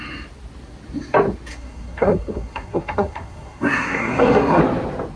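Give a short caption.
Handling noises as a statue's swap-out weapon pieces are taken out and fitted.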